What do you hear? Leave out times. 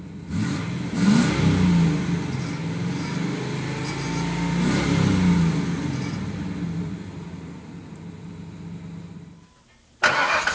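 A 1996 Ford Explorer's 5.0-litre Windsor V8 at 197,000 miles being revved several times, each rev swelling and falling back.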